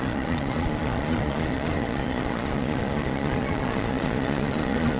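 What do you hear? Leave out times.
Diesel-electric locomotive and its express train passing close by: the engine runs with a steady hum, and the coaches' wheels roll on the rails in a continuous, even rumble.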